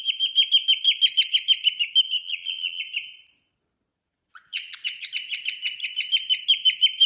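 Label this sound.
cockatiel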